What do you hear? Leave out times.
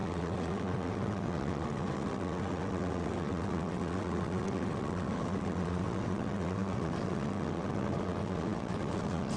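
Steady electrical hum of workshop equipment.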